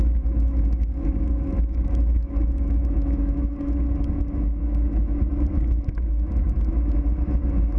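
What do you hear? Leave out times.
Wind buffeting the microphone on a fast mountain-bike descent, under a steady hum from the tyres rolling on asphalt that slowly rises in pitch as speed builds.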